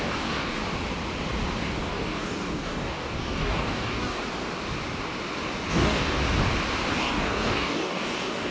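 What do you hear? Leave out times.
Sea surf washing and breaking on a rocky lava shore, mixed with wind buffeting the microphone.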